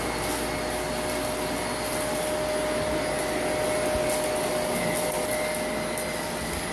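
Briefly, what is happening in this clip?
Shark Navigator upright vacuum running steadily with a constant motor whine as it is pushed over a shag rug, with scattered light crackles of grit being picked up.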